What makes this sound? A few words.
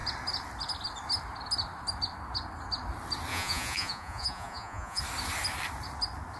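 bird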